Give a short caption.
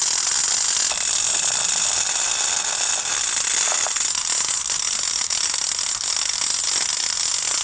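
A few clicks and a brief spin of a small 9-volt DC motor.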